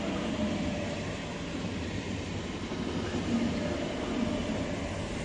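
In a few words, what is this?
train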